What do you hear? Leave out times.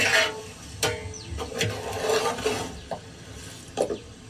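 A spoon stirring and scraping chopped okra mixed with spices in a steel bowl, in several irregular strokes.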